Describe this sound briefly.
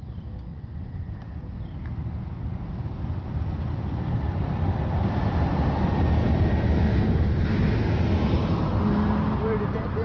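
A vehicle passing by.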